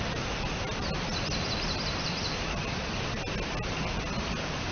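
Steady outdoor hiss from the nest camera's microphone. About a second in, a small bird's high trill lasts about a second and a half.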